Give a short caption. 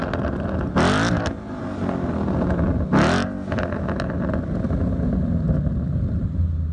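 Ford Mustang GT's 5.0 V8 through an aftermarket cat-back exhaust, idling between sharp free revs.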